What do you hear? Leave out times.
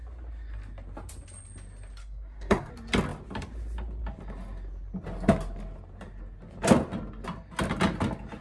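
Vauxhall Vivaro van seat's metal frame clunking and knocking against a steel swivel plate on a wooden table as the seat is set down and shuffled into place. There are several separate knocks.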